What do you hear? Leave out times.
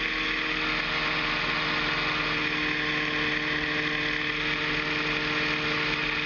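Paramotor engine and propeller running steadily under power.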